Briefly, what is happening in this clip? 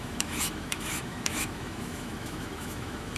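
Hand file rasping in short quick strokes across the mashed-over end of a metal pin through an old awl's wooden handle, filing the mushroomed head back so the pin can be driven out.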